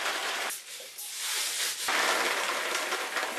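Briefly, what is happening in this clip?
Plastic dog-food bags crinkling and rustling as they are handled and squeezed, with scattered small clicks of dry kibble dropping onto the floor.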